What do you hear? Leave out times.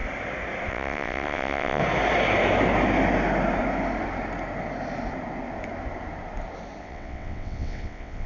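A car passing on the road.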